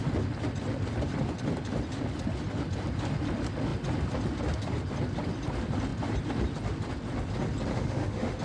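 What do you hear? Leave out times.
Primary jaw crusher running under load, rock cracking and grinding between its jaws: a dense run of cracks and knocks over a steady low machine drone.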